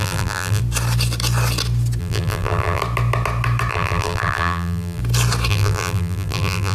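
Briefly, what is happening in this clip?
A small tool scratching and scraping pressed eyeshadow out of the pans of a makeup palette: a string of small clicks and scrapes.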